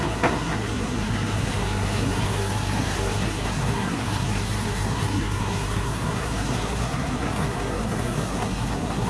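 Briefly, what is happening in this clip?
Caterpillar 312 hydraulic excavator at work: its diesel engine runs steadily while the boom and bucket dig. A few short, sharp knocks come through.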